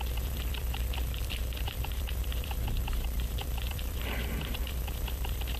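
Rapid, irregular light clicking as the crown of a Waltham Model 1892 pocket watch is turned to set the hands, with a brief rubbing sound a little past the middle. A steady low hum runs underneath.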